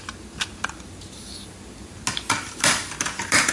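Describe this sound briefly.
Small hard-plastic containers being handled and opened.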